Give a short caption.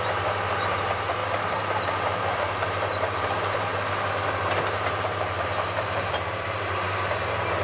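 Komatsu crawler bulldozer's diesel engine running steadily under load as it pushes soil.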